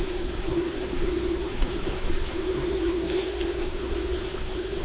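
A steady hum at one unchanging pitch, with a low rumble beneath it and a few faint clicks.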